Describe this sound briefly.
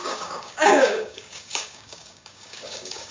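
Foil-and-paper gum wrappers crinkling and tearing as sticks of spearmint gum are unwrapped by hand, in a run of small crackles.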